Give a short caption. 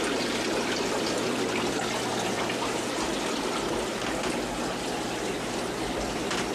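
Running water from aquarium filters trickling and splashing, over a steady low hum of pumps.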